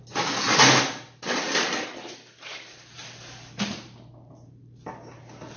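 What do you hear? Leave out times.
Handling of bicycle fork parts: a sharp knock.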